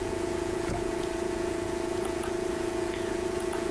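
Two computer mouse clicks about a second apart, then a few fainter ticks, over a steady background hum.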